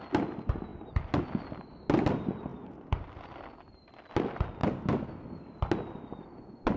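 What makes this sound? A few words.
fireworks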